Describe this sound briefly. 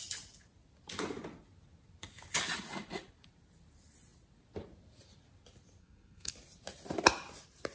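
Irregular short bursts of rustling, clicking and pouring as small plastic toy containers are handled and opened and dry add-ins such as foam flakes and glitter sprinkles are tipped out over slime.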